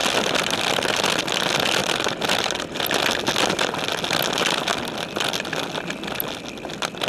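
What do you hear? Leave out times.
Specialized Stumpjumper mountain bike rolling over a dirt singletrack, heard through a camera mounted on its frame: knobby tyres crunching on the dirt amid constant rattling and clatter of the bike.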